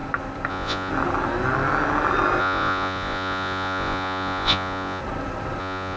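Hands handling a small plastic cooling fan: a few sharp plastic clicks near the start and another about four and a half seconds in, with soft rustling between them, over a faint steady whine.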